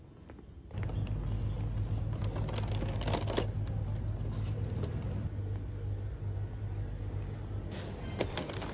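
Plastic snack packets and a bottle rustling and crinkling as they are handled and dropped into a plastic shopping basket, loudest about three seconds in and again near the end, over a steady low hum of shop ambience that starts about half a second in.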